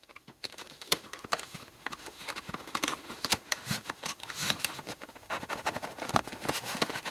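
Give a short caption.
Small cardboard retail box being opened by hand and its packaging handled: a dense run of irregular clicks, scrapes and crinkles.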